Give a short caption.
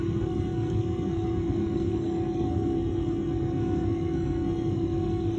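Boeing 777-300ER's GE90-115B turbofan engines at climb power, heard inside the cabin: a steady, loud rush of engine and air noise with a constant droning tone.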